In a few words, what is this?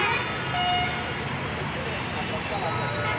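car horn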